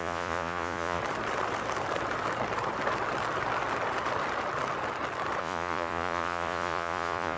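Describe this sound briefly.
Motorcycle engine running.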